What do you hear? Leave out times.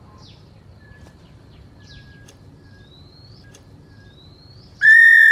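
Black-throated laughingthrush calling.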